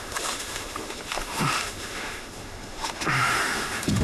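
Water splashing as a gaffed spotted mackerel is hauled out beside the boat. Near the end come a few sharp knocks as the fish and gaff hit the deck.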